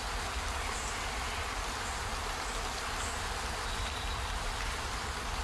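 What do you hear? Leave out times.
Steady rain falling on a camper van's roof and windows, an even hiss with a continuous low rumble beneath it and a few faint drips ticking through.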